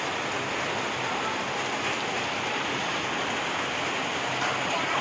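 Heavy rain falling steadily: a dense, even hiss of downpour with no letup.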